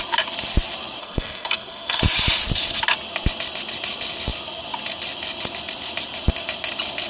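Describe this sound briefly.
Short crackling bursts of MIG tack welding on thin sheet steel, with hissing blasts of compressed air from a blow gun between tacks.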